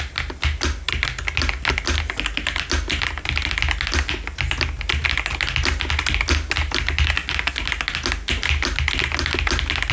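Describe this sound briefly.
Continuous fast typing on a mechanical keyboard fitted with Avocado switches on a polycarbonate (PC) plate: a dense, steady stream of key clacks and bottom-outs.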